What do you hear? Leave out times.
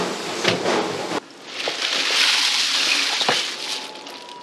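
Water splashing and running in a stainless-steel sink as live clams are tipped from a mesh bag into a plastic basket and stirred by hand, the shells clattering against one another.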